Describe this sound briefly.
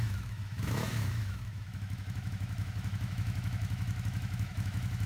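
Ducati Hypermotard 950's 937 cc Testastretta L-twin idling through Akrapovic twin slip-on silencers.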